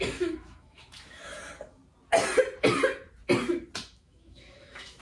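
Someone coughing in a fit: two harsh coughs at the start, then a quick run of four or five more about two seconds in.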